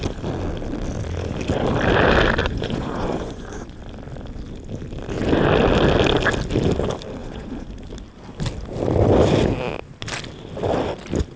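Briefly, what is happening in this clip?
Wet, squelchy, creaking sounds of boggy, mossy ground heard through a contact microphone in a probe spiked into the soil, swelling up each time a boot presses down beside it, several times. A low rumble of wind hitting the probe runs underneath at high gain.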